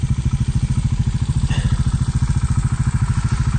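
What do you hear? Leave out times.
Beta Alp 200's single-cylinder four-stroke engine idling steadily, with a fast, even pulse.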